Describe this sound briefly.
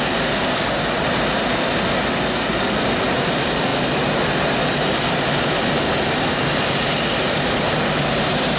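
Boeing 777's twin jet engines running at taxi power as the airliner rolls past: steady, even jet noise.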